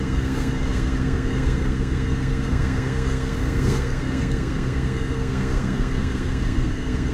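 Piaggio Vespa 50 scooter's 50 cc engine running at a steady pitch while cruising, under a steady rush of wind and road noise.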